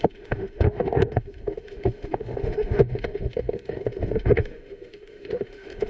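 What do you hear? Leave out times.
Muffled water sloshing and bubbling around a camera held at and below the sea surface, with irregular knocks and thumps from handling and swimming strokes.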